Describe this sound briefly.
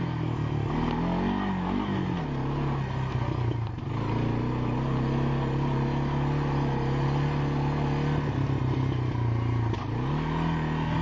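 Four-stroke engine of a Honda FourTrax ATV running under throttle from the rider's seat, its pitch rising and falling repeatedly as the throttle is opened and eased on the rough trail, with a few knocks and rattles.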